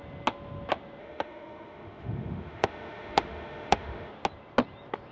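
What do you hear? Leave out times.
Mallet hammering landscape edging stakes into the ground.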